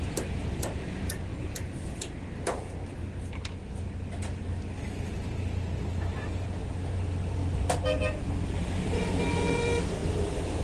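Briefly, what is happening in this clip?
Road traffic passing close by: a steady low engine rumble.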